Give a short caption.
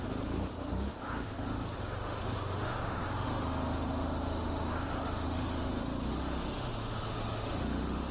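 Yamaha Raptor 700R quad's single-cylinder four-stroke engine revving up and easing off again and again as it is ridden round the corners of a loose dirt track.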